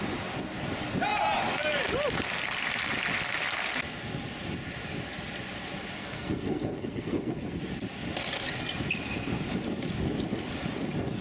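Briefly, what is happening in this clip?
Spectators' voices chattering in the stands of a tennis stadium, with faint sharp ticks of the ball being struck on court.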